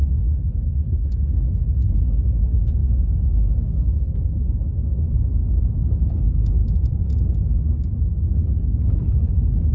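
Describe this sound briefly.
2019 Honda Ridgeline pickup driving on a gravel road, heard from inside the cab: a steady low rumble of the tyres and road, with scattered ticks.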